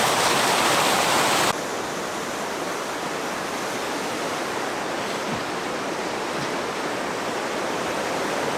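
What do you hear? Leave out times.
Steady rushing of a river's waterfall and rapids.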